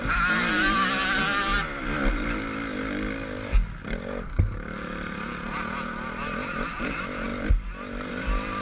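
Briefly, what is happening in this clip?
Honda CRF250 motocross bike's four-stroke single-cylinder engine heard from the rider's helmet, revving up and down as the rider accelerates and backs off around the track, with rumbling wind on the microphone and knocks from the bumps.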